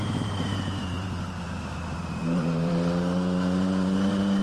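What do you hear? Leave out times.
Triumph Street Triple R's three-cylinder engine, fitted with a Scorpion Serket taper exhaust, pulling away under acceleration.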